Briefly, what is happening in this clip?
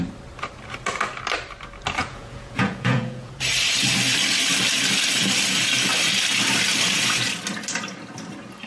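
Berries and plastic punnets being handled over a stainless steel kitchen sink, with a run of knocks and clatters.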